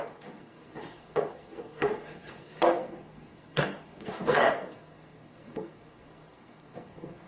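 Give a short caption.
Stained 3/4-inch plywood panels knocking and sliding against each other and the wooden workbench as they are fitted together by their interlocking slots. Irregular wooden clacks and short scrapes.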